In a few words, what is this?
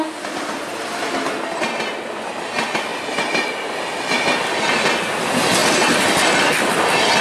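train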